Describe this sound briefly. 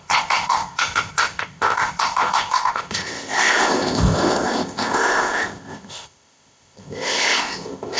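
Hard plastic toy food pieces being handled: a quick run of clicks and clacks as the pieces knock together.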